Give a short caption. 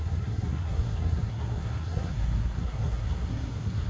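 Steady low rumble of a moving passenger train, heard inside a couchette car as it runs along the track, with an occasional knock.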